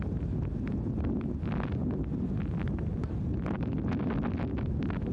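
Heavy wind noise on a smartphone microphone, with aerial fireworks shells bursting and crackling over it in irregular sharp reports that come thickest over the last two seconds.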